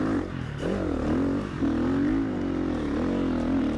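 Enduro dirt bike's engine running under load off-road, its revs repeatedly rising and falling as the rider works the throttle, with a brief dip right at the start and another about a second in.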